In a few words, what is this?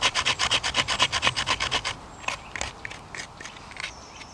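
knife scraping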